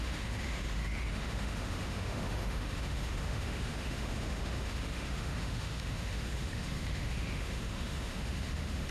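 Steady outdoor noise: an even, rain-like hiss over a strong low rumble, with no clear single event.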